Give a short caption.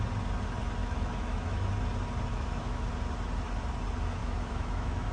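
Steady rushing of the truck cab's newly fitted Denso air-conditioning blower, with the Isuzu Elf NMR71's diesel engine idling beneath it, heard from inside the cab.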